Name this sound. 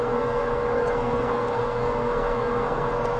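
fan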